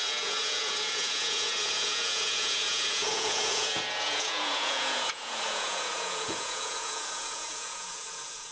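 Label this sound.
chop saw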